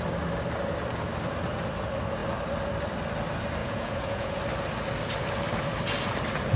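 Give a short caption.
Scania R580 truck's V8 diesel engine idling steadily.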